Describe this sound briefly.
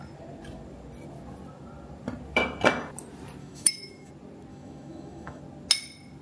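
Metal ice cream scoop clinking against glass dessert cups while jelly is served, with handling noise between. There are about six sharp, ringing clinks.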